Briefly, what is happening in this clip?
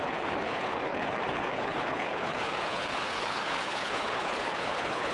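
Steady rushing of airflow over the microphone of a camera held out on a pole from a tandem paraglider in flight: wind noise, with no engine or voices.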